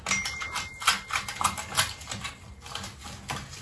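Irregular clicks and taps of hands handling and fitting the plastic housing of a Honeywell aquastat relay control on a gas boiler, with a faint high tone briefly, under a second in.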